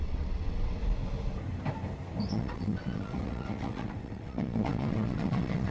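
Steady low rumble inside a railway passenger carriage, with scattered clicks and knocks that come thicker near the end.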